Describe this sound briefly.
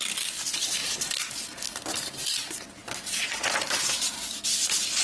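A sheet of paper being folded by hand: irregular crisp rustles and swishes as it is bent over and pressed flat, with fingers pressing along the creases.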